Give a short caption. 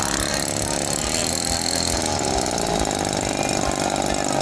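Converted 18cc weed-eater two-stroke engine with a gutted muffler, running on the nose of a model plane and turning its propeller; the pitch rises and falls as the throttle moves.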